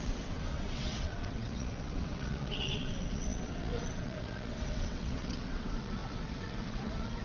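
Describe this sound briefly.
Steady low background rumble with faint, indistinct voices.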